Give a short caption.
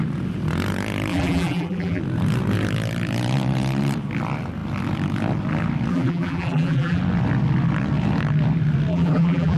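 Racing quad engines revving hard as the quads accelerate over a dirt jump, the pitch rising and falling with the throttle.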